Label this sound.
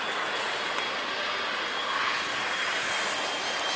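jet airliner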